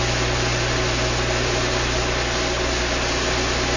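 Steady low electrical hum under a constant hiss, with no change or separate event.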